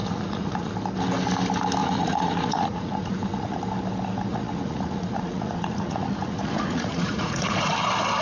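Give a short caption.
Single-serve coffee brewer dispensing coffee into a ceramic mug: a steady machine hum under the trickle of the pour.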